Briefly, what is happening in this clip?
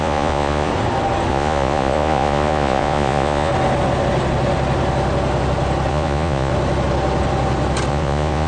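Inside a semi-truck cab at highway speed: the steady drone of the diesel engine and road noise, with two faint clicks.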